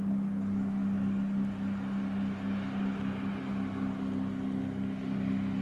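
A 17 m fisheries research boat's engine running at speed, a steady low drone over the rush of its wake and spray.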